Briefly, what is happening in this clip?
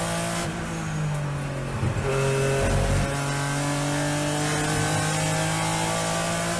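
Fearnsport-built racing engine heard from inside the cockpit under full acceleration.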